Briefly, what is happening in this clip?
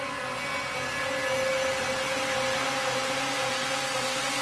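A steady droning hum with a held mid-pitched tone over a hiss, slowly growing louder.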